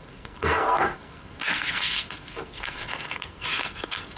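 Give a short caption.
Kraft paper envelope being folded and sealed by hand.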